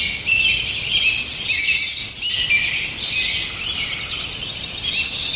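Birdsong: many small birds chirping at once, a thick tangle of quick, high, downward-sweeping chirps. It thins out about three and a half seconds in and picks up again near the end.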